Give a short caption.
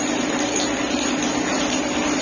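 Steady hiss of room tone with a low, even hum underneath; no distinct strokes or events stand out.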